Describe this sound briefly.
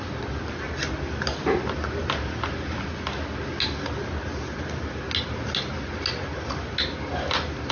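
Low steady hum with scattered faint clicks and taps, irregularly spaced, from a person's hands and mouth as he signs; no speech.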